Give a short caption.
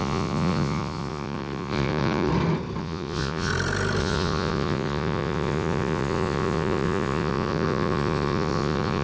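JCB 3DX backhoe loader's diesel engine running while it works, its engine note stepping up and down in pitch several times as the revs change.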